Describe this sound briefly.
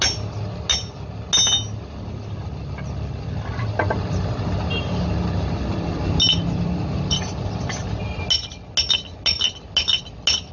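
Hand hammer striking an axe head on a small steel anvil block, with a sharp metallic ring to each blow.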